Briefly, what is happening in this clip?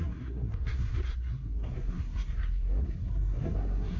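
Handling noise on a covered action camera: muffled rubbing and knocking against the microphone, over a steady low rumble of the boat's motor. Faint voices come through in the background.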